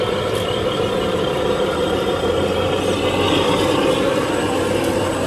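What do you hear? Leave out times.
Several 1/10 scale RC crawler trucks running together, their electric motors and geared drivetrains making a steady whine with gear noise as they crawl along.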